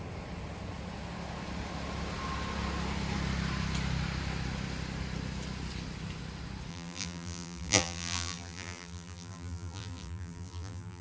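Steady low outdoor rumble with one sharp click about seven and a half seconds in and a few faint ticks near the end.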